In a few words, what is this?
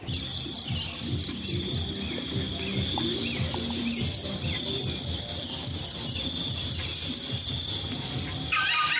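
insect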